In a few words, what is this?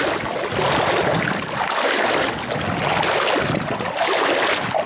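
wading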